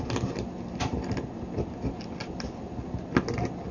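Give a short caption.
Serrated knife scraping and clicking against a pearl oyster's shell as the blade is worked into it, the shell resisting.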